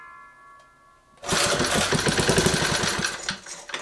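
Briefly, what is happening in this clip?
Small Briggs & Stratton edger engine running on propane fed through a hose with no carburetor.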